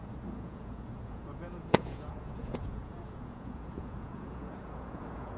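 Golf club striking a teed ball off a driving-range mat: one sharp crack a little over one and a half seconds in, followed about a second later by a fainter click.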